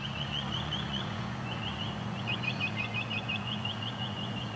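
A bird calling faintly in forest: runs of short, high chirps on one pitch, coming faster from about halfway, over a faint steady low hum.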